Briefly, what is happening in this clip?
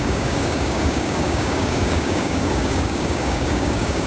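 Heavy rain falling steadily: a loud, even hiss with no breaks.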